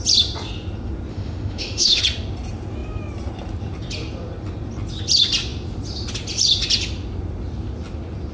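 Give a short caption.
Birds chirping.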